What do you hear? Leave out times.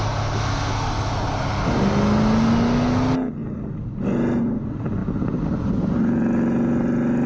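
Ford AU XR8's 5.0-litre V8 driving through an aftermarket exhaust: Pacemaker headers, 100-cell cats, twin 2.5-inch pipes into a single 3-inch system. The engine runs at a steady low cruise.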